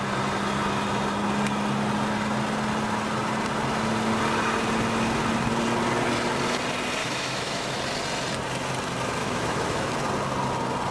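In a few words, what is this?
car engine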